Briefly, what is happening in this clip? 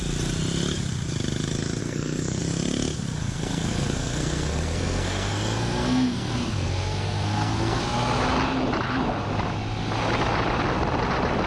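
Small motorcycle's engine running under the rider.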